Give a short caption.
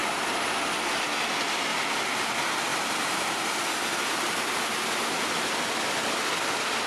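Steady rushing noise of traffic driving through a flooded street, mixed with the flow of floodwater running over the road and sidewalk.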